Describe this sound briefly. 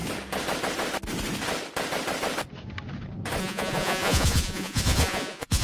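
Automatic rifle fire in repeated rapid bursts.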